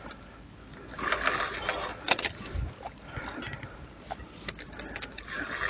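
Small waves lapping against a rock ledge at the shoreline, with scattered short clicks from the spinning reel as a hooked carp is played.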